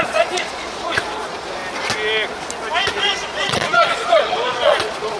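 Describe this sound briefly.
Footballers shouting to each other during play, with scattered sharp knocks of the ball being kicked.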